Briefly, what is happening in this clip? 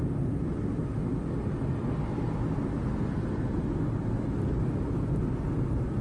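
Car driving at freeway speed: a steady low rumble of tyre and wind noise.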